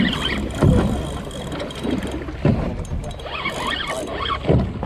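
Small boat's hull slapping on the waves, a sudden thump about every two seconds over a steady wash of water and wind.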